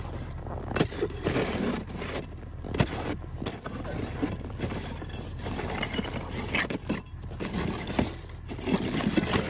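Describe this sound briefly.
Iron pry bar levering and knocking thick slabs of river ice in a cut channel of water: repeated sharp knocks, scrapes and clinks of ice against ice and against the bar, over a low steady hum.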